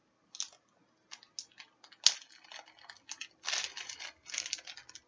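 Crackling and crinkling from a rice pop hamster treat being handled and torn at by hand, with scattered small clicks and one sharp snap a little past two seconds in.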